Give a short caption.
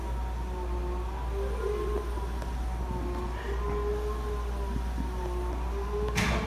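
The electric motor of a motorised zebra (combi) roller blind running as the blind lowers: a steady hum with a slightly wavering higher whine.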